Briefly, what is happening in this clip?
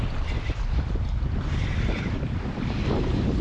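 Wind buffeting the camera microphone in a steady low rumble, with choppy water slapping against a kayak.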